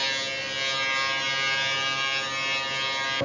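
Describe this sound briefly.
Industrial thickness planer running, a steady motor hum with the hiss of boards being planed.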